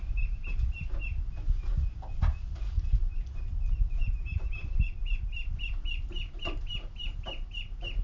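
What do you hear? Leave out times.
Poultry in a coop.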